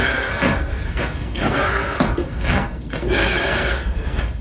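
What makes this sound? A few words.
breathing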